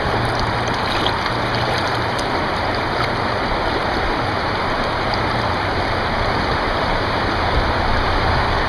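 Steady rush of the Snake River's current flowing and rippling around a drifting raft, a little louder near the end.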